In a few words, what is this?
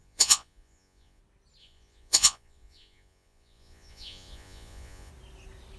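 bird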